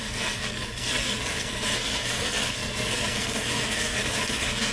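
Plastic-gloved hands rubbing and squeezing hair dye through wet hair strands, a steady soft rustling over a low background hum.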